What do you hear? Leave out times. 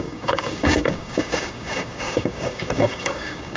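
Makeup being rummaged through in a clear acrylic organizer: a run of small irregular clicks and clacks of plastic cosmetic containers knocking against each other and the acrylic.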